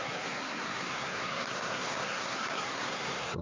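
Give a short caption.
Steady rain during a thunderstorm: an even hiss with a couple of sharper drop ticks.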